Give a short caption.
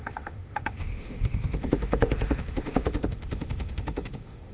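Kitchen knife chopping garlic on a wooden cutting board: long runs of fast, sharp taps of the blade on the board, broken by short pauses.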